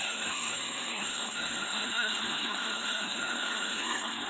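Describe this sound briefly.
Mr. Sawmill Model 30 portable band sawmill, its gasoline engine running at full speed while the band blade saws lengthwise through a log as the head is pushed along.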